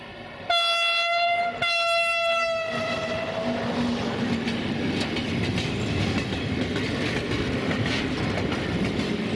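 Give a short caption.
060-EA electric locomotive sounding its horn in two blasts.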